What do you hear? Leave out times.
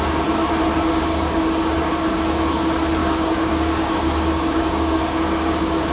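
Portable axial ventilation blower running steadily: a constant hum with a steady mid-pitched tone and a low rumble beneath it.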